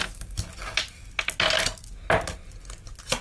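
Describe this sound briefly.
A deck of Kipper oracle cards being shuffled by hand: stretches of rapid, dense card flicking, with a few sharp single clicks between as cards are handled and set on the table.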